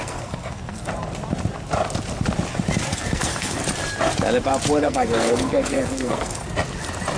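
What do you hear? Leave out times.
Paso Fino stallion's hooves beating rapidly and evenly as he is ridden in his quick four-beat gait. A horse whinnies.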